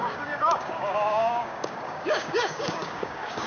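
Players' shouts and calls from across an outdoor football pitch. Between the calls come a few short, sharp knocks.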